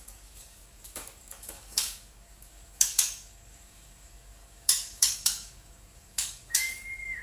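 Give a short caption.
Juvenile white-rumped shama (murai batu trotol) giving its 'tretekan' call: irregular bursts of sharp, dry rattling clicks.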